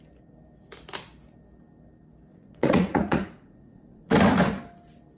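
A container of chili seasoning being shaken over a pot, with short rattles: a few small clicks, then two louder bursts of shaking about two and a half and four and a half seconds in.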